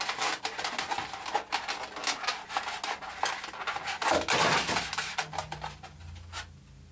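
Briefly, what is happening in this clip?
XPS foam sections being handled and slid along a carbon fibre spar rod: foam rubbing and squeaking.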